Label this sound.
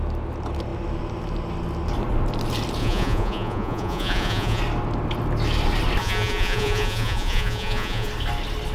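pouring water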